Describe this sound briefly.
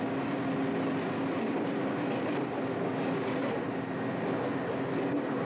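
Electric commuter train on the Ryutetsu Nagareyama Line, running steadily and heard from the front of the train: continuous wheel-and-rail running noise with a steady hum and light clicks over rail joints.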